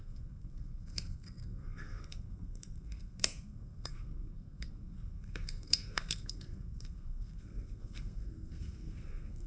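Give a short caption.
Light clicks, scrapes and rattles of a Honda GCV160 carburetor and its linkage being twisted by hand to work a hardened fuel line off its fitting.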